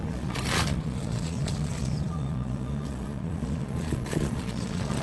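Grocery store background hum, steady and low, with a brief sharp crackle about half a second in and two fainter ones near the end.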